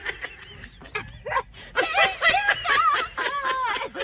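A woman laughing hard and loud, in high-pitched whoops that rise and fall with short breaks between them.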